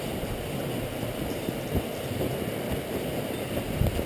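Dog sled runners scraping and rustling over wet snow as the sled creeps along, with a couple of soft thumps from the sled about two and four seconds in.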